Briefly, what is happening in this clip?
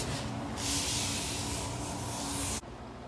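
A cloth wiping around the porcelain base of a toilet and the tile floor beside it: three long rubbing strokes.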